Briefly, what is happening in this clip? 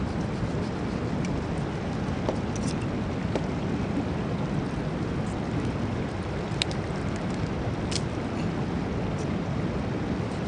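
Sheep carcass being cut up by hand with a knife: a few sharp knocks of the blade over a steady rushing outdoor noise.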